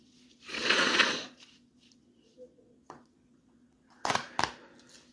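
Hands handling objects on a tabletop: a loud rustling scrape about half a second in, lasting about a second, then a few sharp knocks, two close together near the end.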